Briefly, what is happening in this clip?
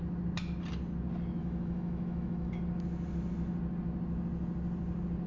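The ship's service generator's General Motors Cleveland Diesel 8-268A, an eight-cylinder two-stroke diesel, running with a loud, steady drone.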